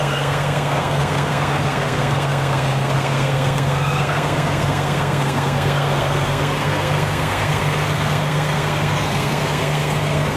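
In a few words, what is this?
semi truck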